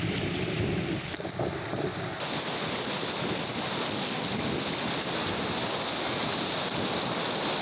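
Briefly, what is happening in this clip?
Heavy discharge of canal water rushing and churning out under the raised gates of a canal water control structure (lock S-97 on the C-23 canal), a steady rush of whitewater.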